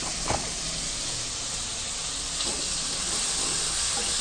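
Pork and tofu frying in a wok with freshly added sauce: a steady sizzling hiss that grows a little louder after about three seconds as a wooden spatula stirs it. There is one sharp utensil knock about half a second in.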